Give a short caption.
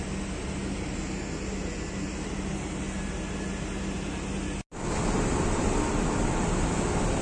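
Steady machinery hum and rushing noise heard from a ship's deck.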